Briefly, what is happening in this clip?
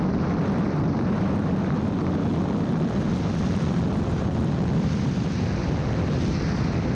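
Yamaha R3 sport bike with a full exhaust slowing down from high speed, its parallel-twin engine running under heavy wind rush on the camera microphone.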